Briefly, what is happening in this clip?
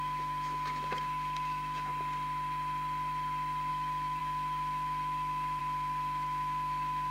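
Steady 1 kHz test tone from the Fidelity 3000 FM CB base station's loudspeaker: the signal generator's modulation tone, demodulated by the receiver under alignment. A low steady hum lies beneath.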